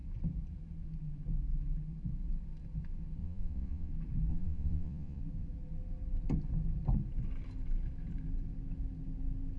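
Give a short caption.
A motorhome on the road towing a car behind it: steady low engine and road rumble.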